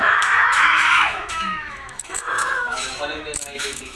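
Young child shrieking in play: one long shriek for about a second, then a falling squeal and shorter bits of children's voices.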